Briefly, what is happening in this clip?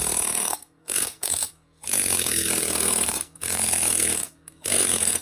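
Central Pneumatic pneumatic air hammer chiselling in six bursts of rapid hammering.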